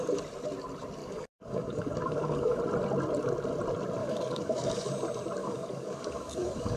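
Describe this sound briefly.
Scuba diver breathing through a regulator underwater.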